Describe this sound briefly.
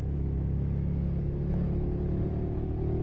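KTM motorcycle engine under way, its pitch rising and falling with the throttle.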